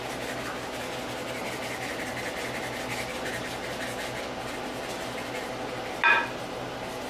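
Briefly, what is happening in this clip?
Granulated sugar sprinkled from a measuring cup over custard in a baking dish, a faint soft rustle.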